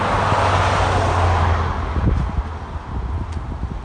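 A pickup truck passing by on the street: its tyre and engine rush is strongest at first and fades away over about two seconds, leaving a low traffic rumble. A single short knock comes about two seconds in.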